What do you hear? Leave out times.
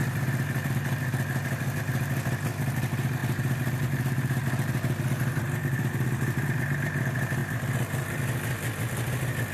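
Ski-Doo snowmobile's two-stroke engine running steadily at idle.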